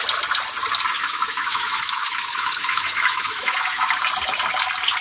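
Small creek running: a steady, even hiss of flowing water, mostly high in pitch with little low end.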